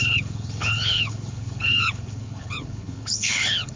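A monkey giving a string of short, high-pitched squealing calls, each rising and then falling in pitch, one or two a second, over a steady low hum that cuts off near the end.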